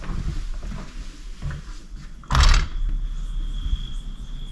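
A window being opened, a short loud noise about halfway through. Right after it, a steady high chirring of crickets comes in through the open window and carries on.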